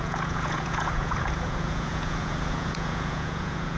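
Gold pan being swirled and dipped in shallow creek water, with water sloshing and splashing, over the steady hum of a dredge engine running. A single sharp click about three seconds in.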